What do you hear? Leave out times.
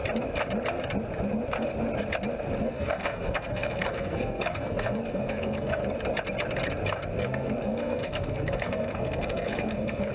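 Off-road race vehicle's engine heard from inside the cockpit, its pitch rising and falling as the throttle changes. A constant rattle and clatter from the chassis runs over it as the car drives across rough dirt.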